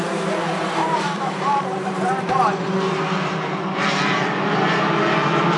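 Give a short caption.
A pack of compact stock cars racing together, several engines running at once at different pitches and rising and falling as the drivers get on and off the throttle through the turns.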